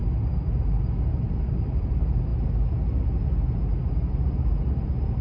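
Steady road rumble inside the cabin of a car driving along a highway.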